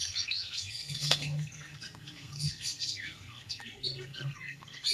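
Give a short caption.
A kitten lapping milk with faint quick ticks.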